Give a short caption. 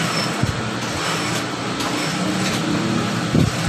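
A steady low hum of a running electric motor.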